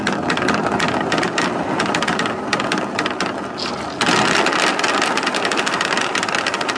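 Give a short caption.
Hundreds of billiard balls and glass marbles rolling and clattering down a sloped perforated board in a dense, continuous rattle of clicks.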